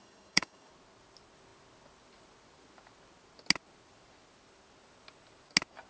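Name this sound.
computer mouse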